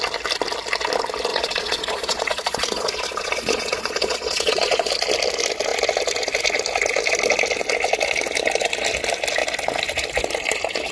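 A thin stream of water trickling and splashing where it spills out between stone blocks onto the ground and into a shallow channel: a steady, even splashing hiss.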